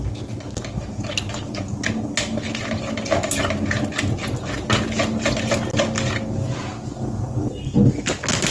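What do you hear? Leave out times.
Wire whisk beating eggs, butter and milk in a mixing bowl: quiet, quick clicking and tapping of the wires against the bowl.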